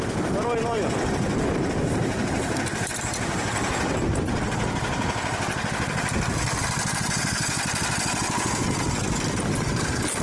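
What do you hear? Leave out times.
Small single-cylinder engine of a motorized snow tow idling steadily and without a break.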